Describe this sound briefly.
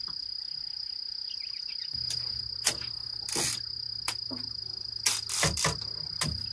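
Crickets trilling steadily in one unbroken high-pitched note.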